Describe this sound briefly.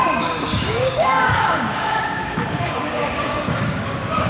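Basketball game on an indoor hardwood court: a ball bouncing and sneakers squeaking on the floor in several short squeaks that rise and fall in pitch, echoing in a large gym.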